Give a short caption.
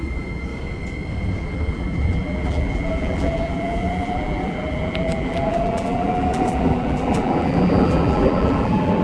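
Inside a Keikyu New 1000 series 1890-subseries EMU as it pulls away and accelerates: the Toyo hybrid SiC VVVF inverter and traction motors whine in several thin tones that climb slowly in pitch. Beneath them is the rumble of the wheels, with scattered clacks from rail joints.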